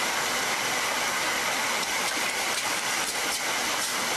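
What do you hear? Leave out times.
Gernep roll-fed labelling machine running steadily: an even mechanical whir with fine rapid ticking as PET bottles pass through.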